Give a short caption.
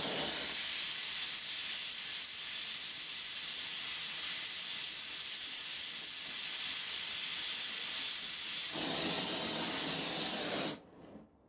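Gas brazing torch flame hissing steadily while brass is laid over a crack in a cast-iron steam brake cylinder.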